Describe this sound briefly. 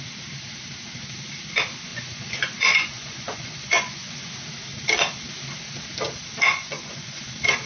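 Lamb pieces sizzling in a stainless steel frying pan with a steady hiss. Irregular sharp clicks and scrapes come from a metal slotted spoon and knife turning the meat against the pan.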